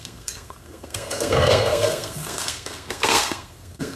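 Microfiber towel rubbing over car paint, wiping off polish residue after machine polishing: soft rubbing from about a second in, then a shorter spell near the end.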